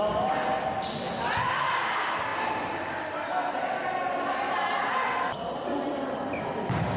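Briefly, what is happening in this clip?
A volleyball rally in a large gym: the ball is struck hard by hands and arms several times in serve, passes and a spike, sharp slaps that echo in the hall.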